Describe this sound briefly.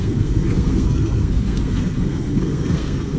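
Wind buffeting the microphone of a camera mounted on a kayak, a steady low rumble, with faint small splashes of choppy water against the hull.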